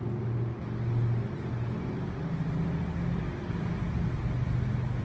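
A low motor hum that shifts up and down in pitch a few times.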